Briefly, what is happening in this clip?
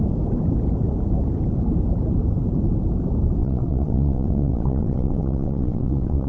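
Steady, muffled low rumble of seawater, with no high sound in it at all.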